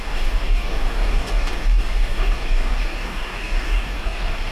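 Rushing whitewater of a river rapid, an even wash of noise, with low buffeting on the helmet camera's microphone.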